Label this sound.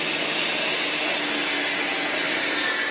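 table saw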